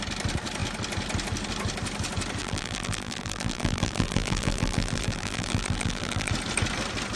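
Old single-cylinder stationary diesel engine running with a steady, rapid knocking chug, a little louder from about three and a half seconds in.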